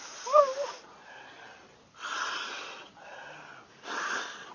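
Strong breaths blown into a nearly drowned dog's snout in mouth-to-snout rescue breathing: three rushing breaths, each under a second, roughly two seconds apart.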